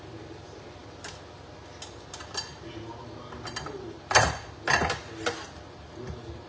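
Metal muffin tin knocking and clinking against the stovetop as meat is pressed down into its cups: scattered light clicks and knocks, with two louder clanks a little past halfway.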